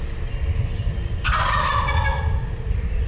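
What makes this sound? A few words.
wild turkey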